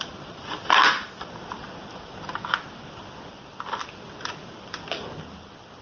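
Plastic Lego bricks knocking and clicking as a brick-built magazine is pushed into a Lego rifle model: a dull knock at the start, one sharp click about a second in, then faint scattered clicks as the model is handled.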